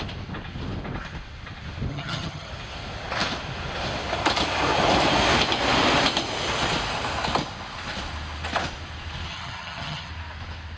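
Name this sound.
train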